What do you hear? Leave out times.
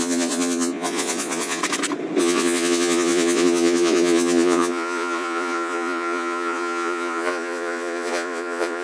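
Kitchen range hood fan running: a steady motor hum with a fast, even rattle.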